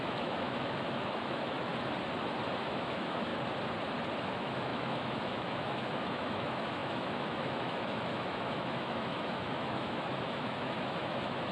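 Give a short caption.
Heavy rain pouring steadily onto garden foliage and a wet paved path, a dense even hiss.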